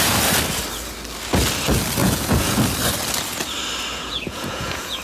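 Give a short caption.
Snow being knocked off a polytunnel's plastic cover.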